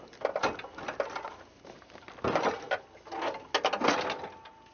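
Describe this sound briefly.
Hand tools on steel: irregular metallic clicks and clanks as the engine mounting bolts of a 1964 Cub Cadet 122 garden tractor are undone and the engine is worked loose.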